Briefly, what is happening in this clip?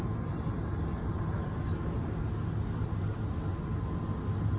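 Steady road and engine noise heard inside a car cabin at highway speed.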